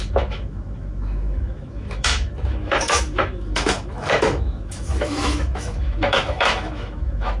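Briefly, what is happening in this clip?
Scattered clicks, taps and knocks of metal hinges, screws and a drill being handled and set against a plywood panel, in two busier spells.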